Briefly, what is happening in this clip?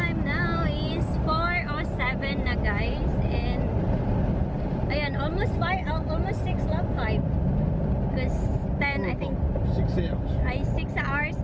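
Steady road and engine rumble inside a moving car's cabin, with a woman talking over it.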